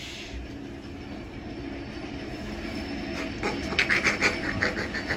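Kone traction elevator car running upward with a squeaky wheel in the hoistway: a low running rumble, and from about halfway a rhythmic squeak at about three or four a second that grows louder toward the end. The riders first took it for the counterweight, then decided it must be something on the car itself.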